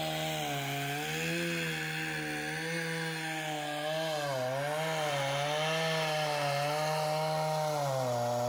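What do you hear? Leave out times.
Stihl MS 290 two-stroke chainsaw running at high revs, cutting into the base of a standing tree.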